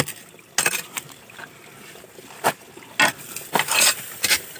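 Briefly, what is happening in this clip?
Stones and soil being raked and dropped into a hole in rocky ground: an irregular clatter of stones knocking and clinking together.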